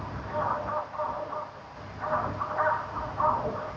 Soundscapes > Urban
a flock of feral dogs howling. recorded on a shitphone so a lot of noise cancellation and eqing added, segments with people yelling outside for no reason and me creating noise by moving the smartphone against crap removed, + a bit of reverb. recommended to season with even more reverb for taste
night, dogs, field-recording, ambience